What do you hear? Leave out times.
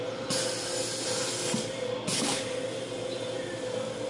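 Automatic screen printing press running: a steady hum with short hisses of air from its pneumatic valves.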